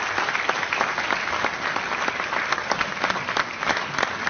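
Audience applauding, a dense steady clatter of many hands, with sharper claps from someone close by.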